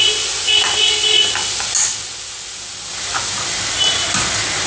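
Oil and vegetables sizzling in a hot pan as cooked rice is tipped and scraped in from a steel plate. There are sharp clinks of metal on the pan about two seconds in and again near the end. The sizzle quietens briefly after the first clink.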